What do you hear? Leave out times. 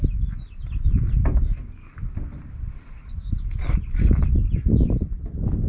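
A long wooden board being moved into place against timber roof framing: irregular low rumbling with a few sharp knocks.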